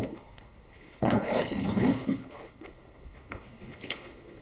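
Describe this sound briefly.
A long-handled metal oven tool scraping across the hearth of a wood-fired masonry oven and knocking against cast-iron pots.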